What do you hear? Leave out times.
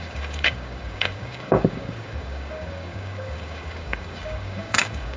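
About five small sharp clicks and taps from fingers handling tatting thread and a clear plastic tatting shuttle.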